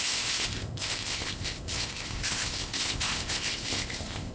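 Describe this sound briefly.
Hands squishing and kneading raw ground-beef meatloaf mixture in a baking pan lined with aluminium foil, the foil crinkling under it, irregular and on and off.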